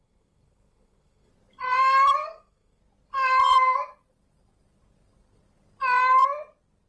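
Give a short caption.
Male domestic cat in heat giving mating calls.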